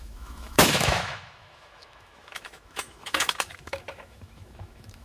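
A single .416 Rigby rifle shot, one loud crack about a second in that dies away over half a second. A few short sharp clicks follow a couple of seconds later.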